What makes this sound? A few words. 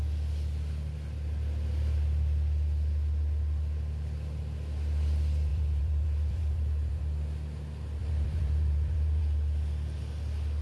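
boat engine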